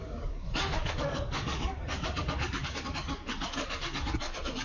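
Ratchet wrench clicking rapidly for about four seconds, starting about half a second in, while a rear brake caliper bolt is worked, over a steady low hum.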